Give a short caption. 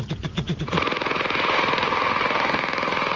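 V-22 Osprey tiltrotor flying in helicopter mode.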